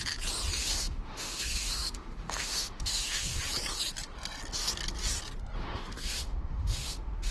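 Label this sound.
spray can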